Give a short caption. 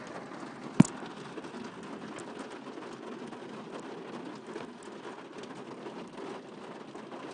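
Steady rain falling.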